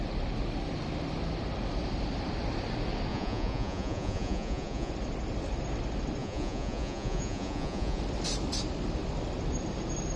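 Hong Kong double-decker tram running past close by on street rails: a steady rumble of steel wheels on the track, with some wheel squeal. Two short high ticks about eight and a half seconds in.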